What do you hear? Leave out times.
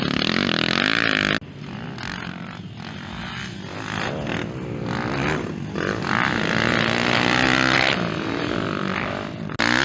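Four-stroke motocross dirt bike engines revving hard, their pitch rising and falling as riders accelerate and back off.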